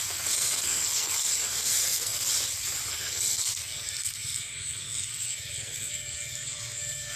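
Footsteps swishing and rustling through tall grass, swelling about once a second. About four seconds in the rustling fades and a steady high-pitched trilling of several tones is left.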